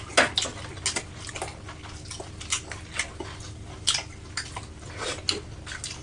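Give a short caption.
Forks clicking and scraping on plates, with the smacking of people chewing pizza: many short, uneven clicks over a low steady hum.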